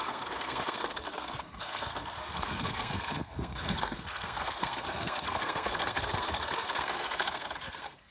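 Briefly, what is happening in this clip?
Electric motor and gearbox of a toy 4WD RC rock crawler whining as it climbs a rocky slope, its tyres crunching over loose gravel.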